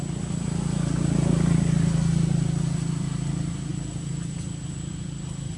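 A motor vehicle engine drones, growing louder about two seconds in and then easing off, as if passing by. A thin, steady high-pitched tone sounds throughout.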